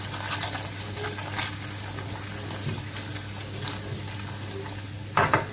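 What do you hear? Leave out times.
Gulab jamun dough balls frying in ghee on a low flame.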